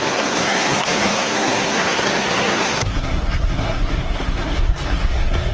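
Steady hissing rush of a waterfall. About two and a half seconds in it cuts to wind buffeting the microphone with a heavy low rumble.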